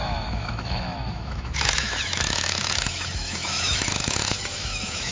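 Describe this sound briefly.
Toy off-road truck's motor and gears whirring with a ratcheting rattle as it is pushed along.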